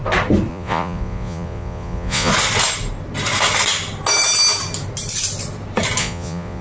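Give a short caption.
Stainless-steel spoons clinking and rattling against a steel plate as they are set one by one into small bowls of peas: scattered separate clinks.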